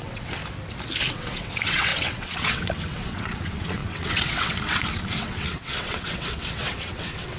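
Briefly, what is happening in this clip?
Hands scrubbing a wet goat skin with a wad of green leaves: a wet rubbing and scraping in quick repeated strokes.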